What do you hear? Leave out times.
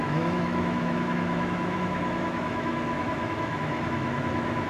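Monarch metal lathe running steadily, turning a steel square-thread screw: an even hum with a thin steady whine.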